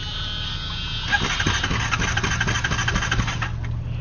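An engine running for a little over two seconds, starting about a second in and cutting off shortly before the end.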